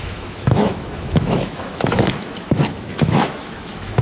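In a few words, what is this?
knocks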